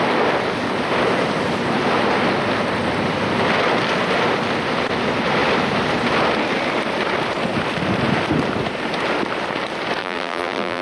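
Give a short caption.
Severe thunderstorm winds with heavy rain: a steady rushing noise that swells and eases, with gusts buffeting the camcorder's microphone.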